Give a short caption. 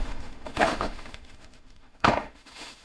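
Cardboard box flaps and plastic bag packaging rustling and crinkling as parts are unpacked by hand.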